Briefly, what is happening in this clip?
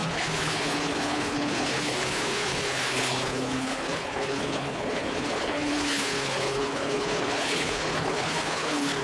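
Racing touring cars' engines running hard at speed, their notes rising and falling in steps through the gears.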